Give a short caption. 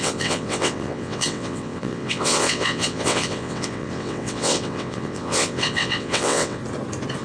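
Eating noodles with chopsticks: faint, irregular clicks of chopsticks against a plate, mixed with short slurps and chewing noises.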